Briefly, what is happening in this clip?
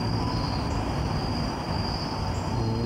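Outdoor insect chorus: a steady, pulsing high trill of crickets.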